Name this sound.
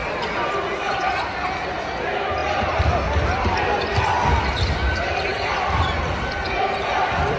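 basketball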